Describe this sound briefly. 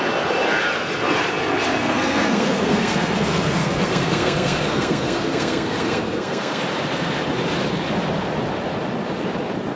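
Boeing 737-800 jet climbing out after takeoff on its two CFM56-7B turbofan engines, passing overhead.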